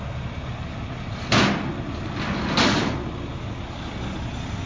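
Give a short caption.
Truck engine running steadily.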